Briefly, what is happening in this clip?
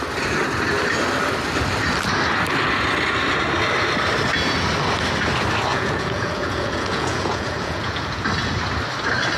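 Freight train cars rolling past on steel wheels: a steady rumble with irregular clicks and clanks as the wheels cross the rail joints.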